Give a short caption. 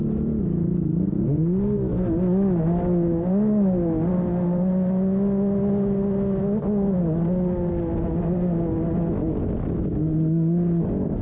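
Can-Am Maverick R's turbocharged three-cylinder engine driven hard, heard from inside the cockpit: revs rising and dipping again and again with throttle, with knocks and rattles from the chassis over rough ground.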